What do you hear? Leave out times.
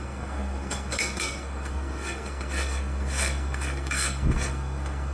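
Stainless-steel lid of a Hario V60 Drip Kettle Fit being fitted onto the kettle: sharp metal clinks.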